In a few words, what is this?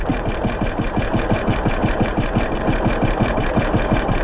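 grain mill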